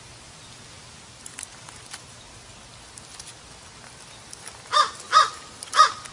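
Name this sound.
animal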